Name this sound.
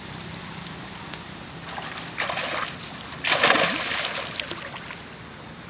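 water splashing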